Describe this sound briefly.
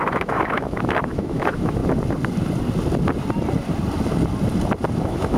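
Wind buffeting the microphone: a steady low rumble, with a few short splashes from wading through shallow water.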